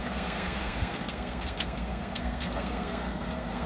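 An engine running steadily at idle, a low rumble, with scattered light clicks over it.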